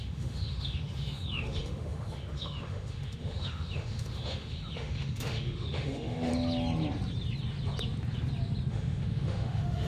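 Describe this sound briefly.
Outdoor farmyard sounds: many short chirps from small birds.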